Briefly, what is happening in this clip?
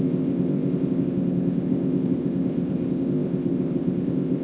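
Steady cabin noise inside a Boeing 737-800 climbing after takeoff, heard from a window seat beside the wing: the deep, even sound of its CFM56-7B turbofans at climb thrust mixed with airflow over the fuselage.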